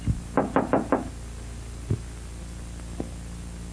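Knocking on a door: four quick raps, about five a second, half a second in, with a single soft thump before them and another about two seconds in, over a steady low hum.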